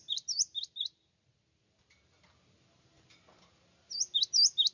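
Cinereous tit (gelatik wingko) singing: two bursts of about a second each, one near the start and one near the end. Each burst is three or four quick repeats of a sharp whistled phrase, a very high note that drops steeply.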